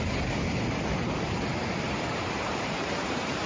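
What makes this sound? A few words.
ocean waves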